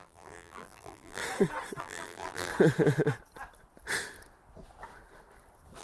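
A dog making short whining, whimpering cries, with a cluster of them about two and a half seconds in.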